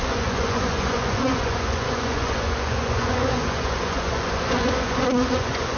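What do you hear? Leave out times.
A colony of European dark honey bees buzzing over an open hive: a steady hum that swells as bees fly close, with a few sharp knocks as the wooden frames are handled.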